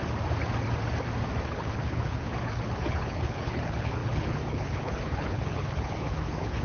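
Steady rushing of a flowing river, with a low rumble underneath.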